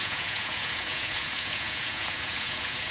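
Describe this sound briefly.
Chopped aromatics sizzling in hot oil in a wok: a steady frying hiss.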